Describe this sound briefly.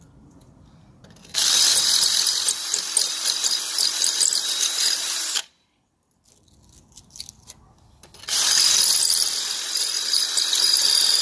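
Cordless drill with a masonry bit boring into brick, run in four bursts with short pauses between them: the motor whines steadily over a gritty grinding as the bit widens the hole to take a wall anchor.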